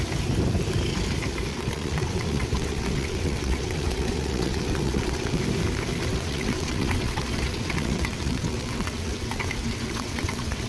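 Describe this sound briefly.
Heavy rain pouring down, mixed with the low rumble of passenger train coaches rolling past on the rails.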